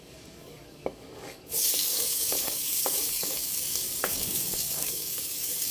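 Chopped garlic going into hot cooking oil in a stainless steel pot: a loud sizzle starts suddenly about one and a half seconds in and carries on steadily as the garlic is stirred, with the spoon clicking against the pot now and then. Before the sizzle there are only a few light clicks.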